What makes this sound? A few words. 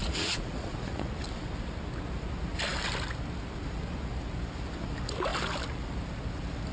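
squid splashing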